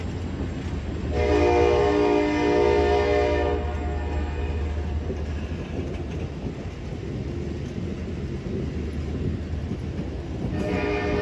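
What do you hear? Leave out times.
K5LA five-chime air horn on the lead FP40H-2 locomotive sounding three long blasts.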